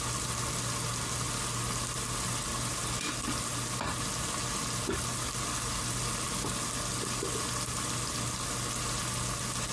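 Onion, tomato and chilli-ginger-garlic paste frying in coconut oil in a pot: a steady sizzle, with a few sharp clicks, the loudest about three seconds in.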